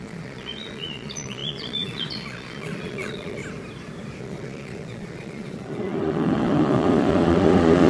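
A bird twittering in a quick run of chirps over steady background noise, then from about six seconds in the growing rush of an ICE high-speed train approaching along the line, getting louder to the end.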